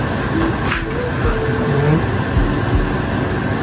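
A chef's knife cutting an onion on a wooden cutting board, knocking once against the board about a second in, over a steady whirring background noise.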